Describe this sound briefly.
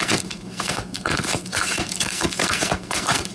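Large oracle card deck being shuffled by hand: cards sliding and flicking against each other in an irregular run of soft clicks and rustles.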